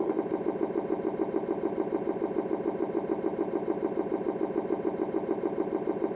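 Engine idling with an even, regular pulse of several beats a second.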